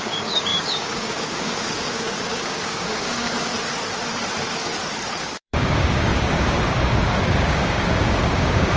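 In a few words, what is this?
waterfall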